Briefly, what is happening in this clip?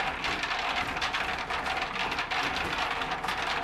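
Old ore-mill machinery running with a continuous, dense clattering rattle.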